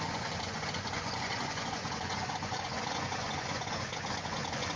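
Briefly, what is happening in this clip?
Hot rod roadster's engine idling steadily and loudly, with other car engines running close by.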